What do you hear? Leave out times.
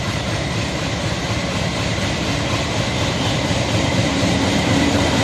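Train running on the track: a loud, dense, steady rumble that grows a little louder.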